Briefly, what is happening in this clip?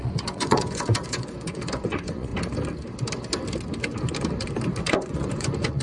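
Large hailstones pounding down in a dense, unbroken clatter of sharp hits on the house, windows and ground, over a steady roar of falling rain and hail, heard from indoors.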